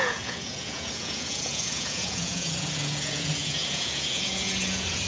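Steady high chorus of buzzing, chirring insect sounds played over outdoor ambient speakers, recorded bug sounds rather than live insects.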